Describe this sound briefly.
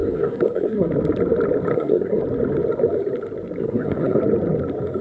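Scuba regulator exhaust bubbles gurgling, heard underwater through a camera housing as a muffled rumble that swells with each exhalation.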